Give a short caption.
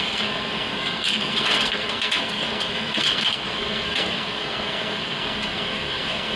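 Light metallic clicks and knocks as a portable bandsaw is set into and shifted on a welded square-tube steel stand. They come scattered.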